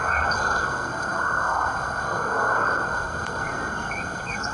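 A golf chip shot: a single sharp click of an iron's clubface striking the ball, about three and a half seconds in. The shot was played with some backspin on it.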